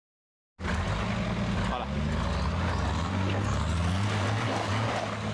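Off-road 4x4 pickup's engine running and revving up and down as the truck crawls over rough ground, cutting in suddenly about half a second in after silence.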